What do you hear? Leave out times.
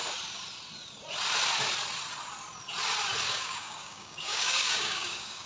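Power drill run in four short bursts, each starting sharply and winding down with a falling whine after the trigger is let go. Light clicks and knocks come before the first burst.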